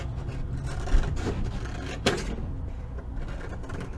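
Scissors cutting paper, with paper handling between the cuts: a few scattered crisp snips, the sharpest about halfway through.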